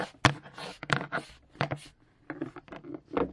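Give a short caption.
A red-and-black two-wire cable being pulled up through a rubber plug in the floor, rubbing and scraping.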